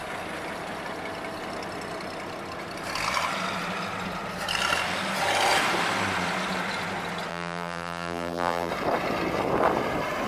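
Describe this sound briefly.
The 1930 Graham-Paige's 207-cubic-inch straight-six running as the car drives off.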